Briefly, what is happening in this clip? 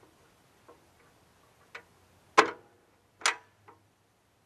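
Sharp metal clicks and knocks of a detachable luggage rack being clipped onto its posts at the back of a Harley Dyna's seat, a few single clicks.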